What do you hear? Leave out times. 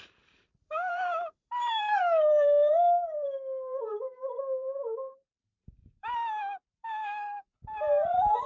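Young Rottweiler howling: three long drawn-out howls whose pitch slides up and down, with short yelping cries between them.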